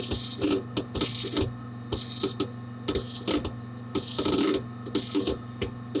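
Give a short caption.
Hard disk drive inside a Dell Dimension 4700 desktop computer seeking: rapid, irregular clicks and ticks of the head actuator over a steady hum.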